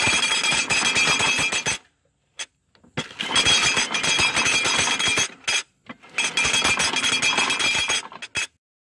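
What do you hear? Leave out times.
Pears being crunched up in the grinder of a hand-cranked cider press patented in 1921, with the clatter of its cast-iron cutters and gears.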